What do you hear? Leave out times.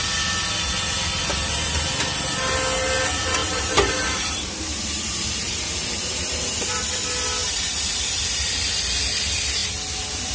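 Roadside street noise.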